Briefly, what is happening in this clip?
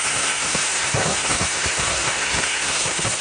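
Plasma torch of a portable CNC plasma cutter cutting metal plate: a loud, steady hiss with a rough crackle.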